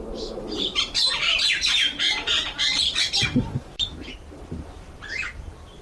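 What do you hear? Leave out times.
Mynas calling: runs of harsh squawks and chattering notes.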